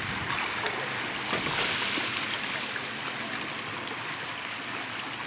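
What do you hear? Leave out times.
A school of bunker (Atlantic menhaden) crowded in a pound net trap, churning and splashing at the surface: a steady rush of many small splashes.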